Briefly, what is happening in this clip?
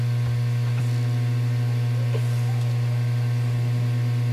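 Steady electrical mains hum: a low, even drone.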